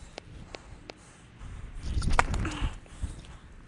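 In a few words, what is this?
tennis ball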